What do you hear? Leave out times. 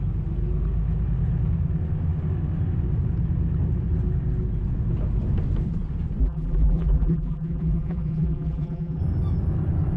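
Inside a city bus: a low rumble while the bus stands still.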